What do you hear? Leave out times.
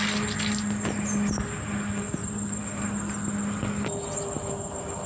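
Insects chirring in a steady, unbroken high-pitched drone.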